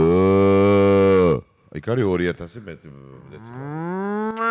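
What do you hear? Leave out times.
Two long, very loud cow moos.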